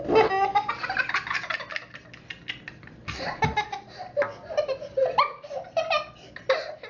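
Young children laughing hard, a toddler boy breaking into belly laughs in several fits.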